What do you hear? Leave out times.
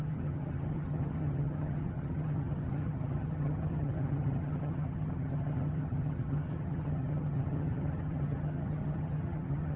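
Jet airliner engine noise: a steady, deep, unchanging drone of even noise, heaviest in the low end with a softer hiss above.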